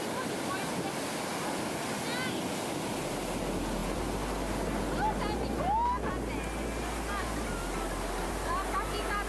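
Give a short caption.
Ocean surf breaking steadily on a sandy beach, a continuous wash of waves.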